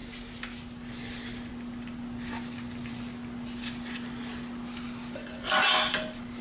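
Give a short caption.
Steel-backed brake pads clinking and scraping against the caliper carrier as they are worked loose and slid out with a flathead screwdriver.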